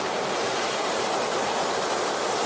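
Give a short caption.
Ocean surf: waves breaking and washing in one after another.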